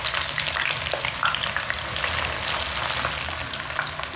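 Masala-coated jackfruit pieces frying in hot oil in a pan: a dense sizzle with scattered sharp crackles and pops, one loud pop about one and a half seconds in, easing slightly toward the end.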